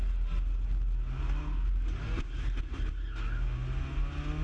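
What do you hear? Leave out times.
Mini figure-8 race car's engine heard from inside the cockpit, revving up and easing off over and over as the car accelerates and brakes around the track, over a heavy low rumble of the car shaking.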